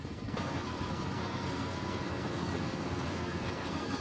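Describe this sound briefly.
Motor-driven sugarcane juice press running steadily.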